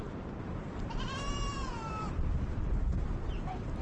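A goat bleating once: a single long call, a little over a second, that rises and then falls in pitch, about half a second in.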